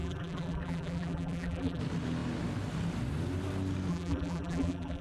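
Vintage straight-six sports car engines running at low speed as they pass close by one after another: first a 1947 Maserati A6 GCS with its 2-litre straight-six, then a 1952 Jaguar XK 120 with its 3.4-litre straight-six. The engine note rises briefly a little past halfway through.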